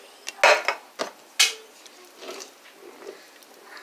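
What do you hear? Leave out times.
A few sharp metallic clinks against a stainless steel pot.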